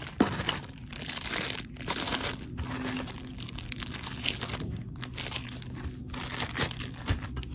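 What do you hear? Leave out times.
Clear plastic bags crinkling and rustling as they are handled, in irregular stretches with short pauses.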